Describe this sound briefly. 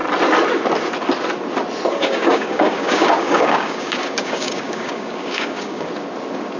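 Handling noise in a meeting room: scattered clicks, knocks and rustling of paper, with footsteps, over a steady room hum.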